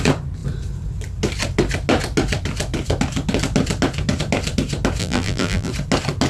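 A tarot deck being shuffled overhand by hand: a quiet, continuous run of quick card slaps and rustles, several a second.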